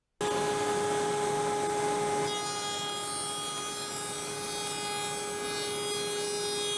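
Router mounted in a router table running at speed with a steady high whine while a board is fed along the fence past the bit. The sound cuts in abruptly about half a second in, and the cut becomes fuller about two and a half seconds in.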